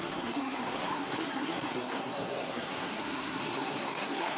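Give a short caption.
Automated side-loader garbage truck's diesel engine rising and falling in pitch several times as the truck pulls off and slows between bins.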